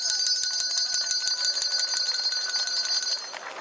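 A handbell rung rapidly by hand, with fast, even strokes of the clapper and a bright, ringing tone, for about three and a half seconds before it stops. It is the first bell announcing the opening of the school year.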